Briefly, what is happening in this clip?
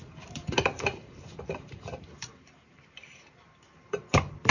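Small hard objects handled on a tabletop: two clusters of sharp clicks and knocks.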